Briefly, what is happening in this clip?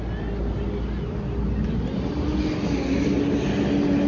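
A motor-vehicle engine running nearby.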